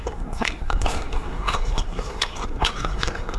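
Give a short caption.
Crispy fried food being bitten and chewed.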